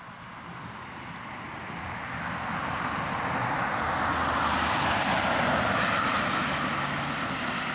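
A vehicle passing by: a rushing noise that swells over several seconds, is loudest about five seconds in, then fades away.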